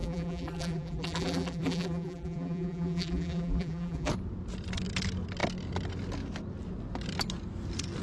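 Fishing gear being handled and packed onto a carry cart: rods, reels and a cooler knocking together in a scatter of light metallic clicks and rattles. A steady low hum runs underneath.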